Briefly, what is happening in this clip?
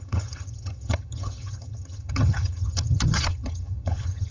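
Hands kneading raw skinned field mice with chili paste and seasoning on a stainless steel tray.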